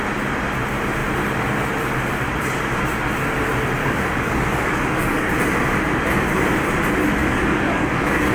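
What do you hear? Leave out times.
Interior of an MTR M-Train car (set A143/A146) running between stations: a steady rumble of wheels on rail and traction-motor hum that grows slowly louder.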